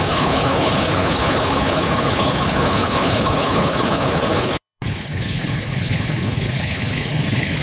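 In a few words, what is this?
background noise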